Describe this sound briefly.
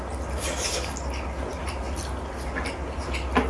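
Eating noises at a table: soft chewing and slurping of noodles and the faint tapping of chopsticks.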